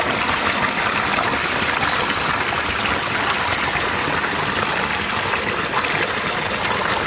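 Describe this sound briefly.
Small mountain stream running strong over rocks, a steady rush and splash of water pouring through a narrow chute between boulders, its flow swollen by snowmelt and recent heavy rain.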